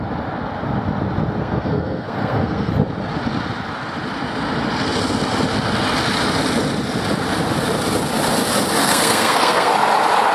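Wind rumbling on the microphone, then the approach of 60163 Tornado, a Peppercorn A1 4-6-2 steam locomotive, running through at speed, its noise growing steadily louder from about halfway as it nears and passes.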